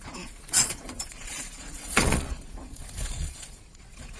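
Knocks and rattling of an excavator operator's seat being handled and set down into the cab, with a sharp knock about a second in and another about two seconds in.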